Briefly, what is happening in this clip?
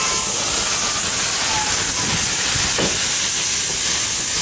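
Steady hiss of escaping steam from the W.G. Bagnall 0-6-2 tank locomotive "Superb" as it pulls its narrow-gauge train away, with a few knocks from the passing coaches.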